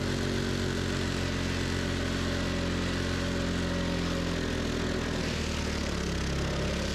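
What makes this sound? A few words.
stump grinder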